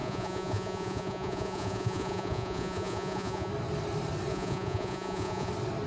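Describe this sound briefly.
Keditec 9060 UV flatbed printer running: a steady mechanical hum of its motors and fans.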